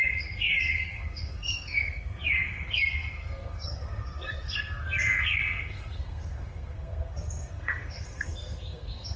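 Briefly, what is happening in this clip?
Birds calling: many short chirps that sweep downward in pitch, repeated at irregular intervals, over a steady low background hum.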